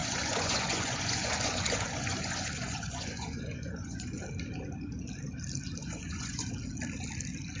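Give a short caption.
Small ripples lapping and trickling over the pebbles at a river's edge.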